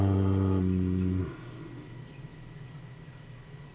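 A man's drawn-out hesitation "uhhh", held at one steady pitch and ending about one and a half seconds in. Then quiet room tone with a faint steady electrical hum.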